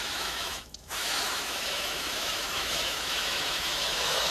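Garden hose spraying water, rinsing loose fish scales away. The spray cuts out briefly about a second in, then runs on steadily.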